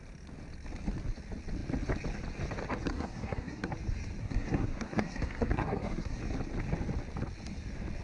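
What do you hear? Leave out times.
Mountain bike descending a dirt singletrack at speed: wind buffeting the microphone over the rumble of tyres on dirt, with frequent knocks and clatter from the bike over bumps.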